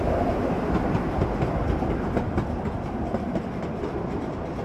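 Ole Smokey miniature amusement-park train running along its track, heard from aboard: a steady rolling rumble with scattered sharp clicks from the wheels and rails.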